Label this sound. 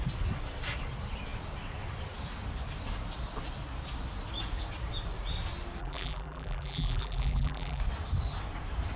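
bird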